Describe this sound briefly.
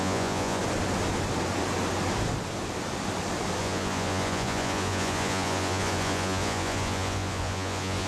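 Ocean surf breaking and washing up a sandy beach around rocks, a loud steady rush of white water.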